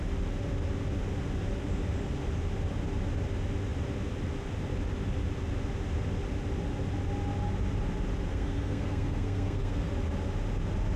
Fortunately I don't live nearby, but not far from home there is a factory that manufactures motorhomes, that's the atmosphere, made of machines, hammer noise blowers and all kinds of activity.